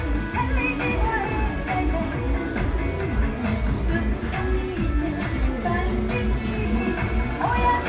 Shuntian Rd., 大甲區順天里 - temple fair
temple fair, Dajia Matsu Pilgrimage Procession, Fireworks and firecrackers
Dajia District, Taichung City, Taiwan